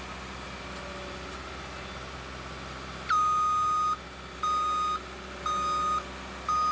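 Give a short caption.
Ingersoll Rand SD-70D vibratory smooth-drum roller's diesel engine running steadily as the machine is driven.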